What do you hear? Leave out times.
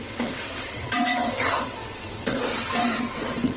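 A metal slotted spoon scrapes and knocks against a metal pot, making about nine irregular strokes, while stirring chicken masala that sizzles as it fries. The water has cooked off, so the masala is frying in its own oil.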